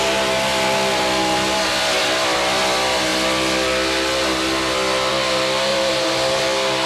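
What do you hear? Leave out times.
Engine of a modified Chevy pickup pulling truck running flat out under load as it drags a weight-transfer sled, held at high revs for the whole pull with its pitch nearly steady.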